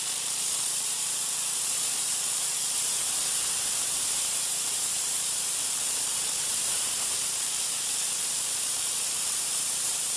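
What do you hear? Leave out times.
Troy-Bilt 2200 psi pressure washer spraying concrete through an oscillating tip: a steady, unbroken hiss of water spray, with a faint steady hum underneath.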